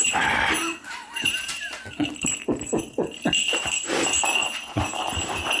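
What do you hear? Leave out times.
Small bell on a cat's collar jingling rapidly.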